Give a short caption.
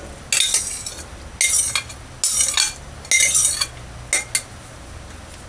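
A spoon clinking and scraping against a glass bowl in repeated short strokes as cooked butter beans are scooped out into a dish.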